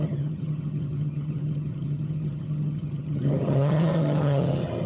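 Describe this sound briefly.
2014 Yamaha FZ8's inline-four engine running through a Delkevic 8-inch mini slip-on exhaust, idling steadily.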